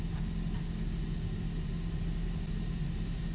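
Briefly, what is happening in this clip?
Steady low drone of a ship's running machinery, an even hum with a constant tone and no change in pitch or level.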